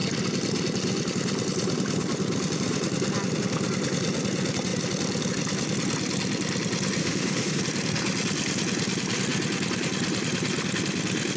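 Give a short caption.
A small engine running steadily with a rapid, even chugging.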